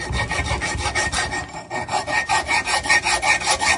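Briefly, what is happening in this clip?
Small hand file rasping back and forth across the steel pad-abutment surfaces of a brake caliper bracket in rapid short strokes. It is scraping off rust so the pad clips will seat flat.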